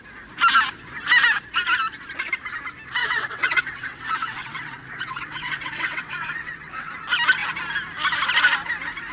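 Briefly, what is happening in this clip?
A small flock of white-fronted geese giving flight calls up close, many short honking calls in quick, overlapping bursts.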